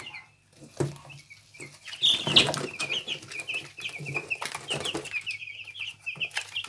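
A brooder full of week-old Arbor Acres broiler chicks peeping, many short high cheeps overlapping without a break. A brief louder rustle comes about two and a half seconds in.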